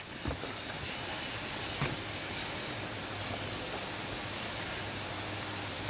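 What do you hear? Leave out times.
Steady background hiss with a low hum, broken by a few scattered clicks.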